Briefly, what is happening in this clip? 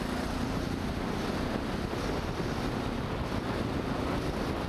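Motorcycle running through a road tunnel in traffic, its engine humming under steady wind rush on the bike-mounted microphone.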